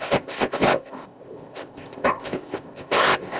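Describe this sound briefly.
Metal snow shovel scraping and chopping at packed snow and ice in quick, irregular strokes, with sharp knocks as the blade strikes the hard surface.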